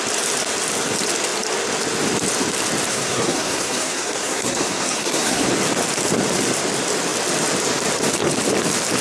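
Blizzard wind blowing steadily through a snowy street with a hiss of wind-driven snow, rising into stronger gusts near the end.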